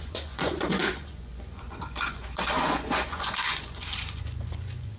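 A plastic storage bin of dry kibble being opened, with sharp plastic clicks and knocks in the first second. Then a plastic cup scoops the kibble, which rattles and clatters against the bin about two and a half seconds in.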